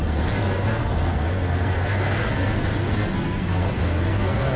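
Racing kart engine running while the kart is driven through a corner on a dirt track, its note rising near the end as it picks up speed.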